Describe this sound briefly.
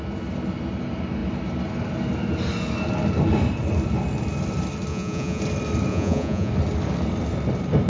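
London Underground S8 Stock train running on the Metropolitan line, heard from inside the carriage: a steady low rumble of wheels on rail with faint high tones drifting slowly lower.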